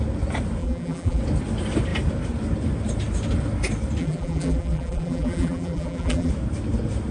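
Motor yacht's engine running steadily at slow canal speed: an even low rumble, with a few faint ticks.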